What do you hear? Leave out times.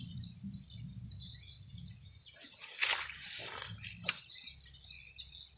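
Open-air ambience: a steady high-pitched insect buzz with scattered bird chirps and a low rumble of wind on the microphone. A few sharp clicks break in.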